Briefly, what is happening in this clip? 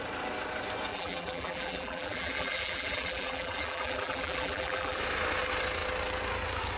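Airbus EC135 helicopter taking off.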